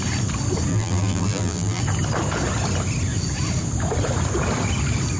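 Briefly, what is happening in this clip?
Outdoor ambience dominated by a steady high-pitched insect drone.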